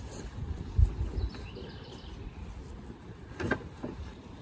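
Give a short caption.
Mostly quiet, with a few faint knocks and taps from wooden ladders and beams being handled on a timber greenhouse frame.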